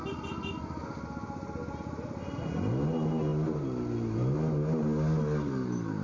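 Motorcycle engine running at low speed, its revs rising and falling twice from about two and a half seconds in as the throttle is opened and closed. The sound cuts off suddenly near the end.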